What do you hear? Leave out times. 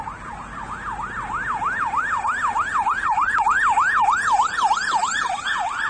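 Vehicle siren in a fast yelp.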